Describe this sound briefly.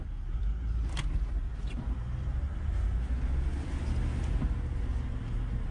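Four-wheel-drive engine and drivetrain heard from inside the cab while crawling along a muddy bush track, a steady low rumble whose note rises and falls with the throttle.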